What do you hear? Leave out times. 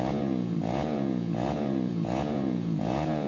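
Yamaha Vega R's four-stroke single-cylinder engine, bored up with a 53 mm FIM piston and fed by a 28 mm PWK carburettor, revved over and over.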